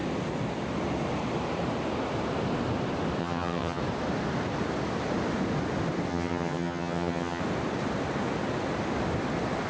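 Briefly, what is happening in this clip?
Ocean surf: waves breaking and washing on the shore in a steady rush.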